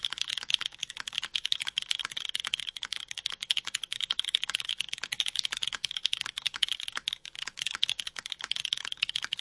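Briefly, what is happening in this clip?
Custom GS60 mechanical keyboard typed on fast and continuously: Gateron CJ linear switches lubed with Krytox 205g0 in a UHMWPE plate, under GMK doubleshot ABS keycaps, a dense stream of keystrokes.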